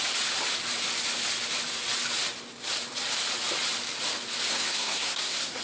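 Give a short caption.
Plastic shopping bag rustling and crinkling as clothing on a hanger is pulled out of it.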